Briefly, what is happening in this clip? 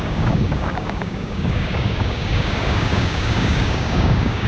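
Wind buffeting the action camera's microphone as a bicycle rides at about 15 km/h, a steady heavy rumble, with surf washing onto the beach behind it.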